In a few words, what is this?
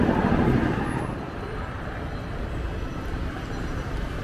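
traffic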